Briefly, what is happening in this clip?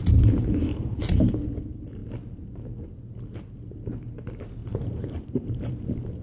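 A person biting and chewing tough banana peel close to the microphone.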